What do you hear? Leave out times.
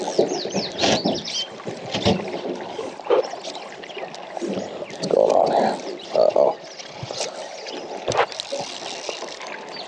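Water sloshing against a drift boat's hull, with scattered sharp knocks and clicks throughout.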